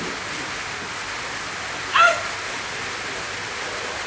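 Steady rain hiss, with a dog giving one short, high-pitched bark about two seconds in.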